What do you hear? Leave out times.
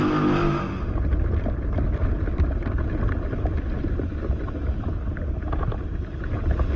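Dirt bike riding past on a dirt trail.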